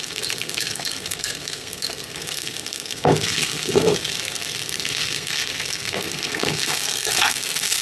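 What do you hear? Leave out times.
Non-stick frying pan sizzling steadily on a portable gas stove as egg-coated rice is tipped in and stir-fried with chopsticks. Chopsticks click against the bowl and pan.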